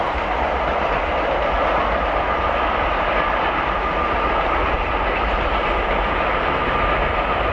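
LMS Black 5 steam locomotive and its support coach running away along the main line: a steady rolling rumble of wheels on rail.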